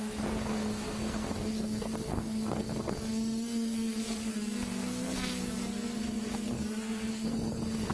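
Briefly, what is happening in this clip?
Quadcopter drone's propellers and motors humming steadily close to the microphone, with wind noise.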